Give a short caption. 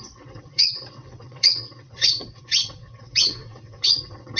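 A small bird chirping over and over.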